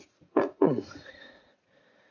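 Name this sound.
tabletop knocks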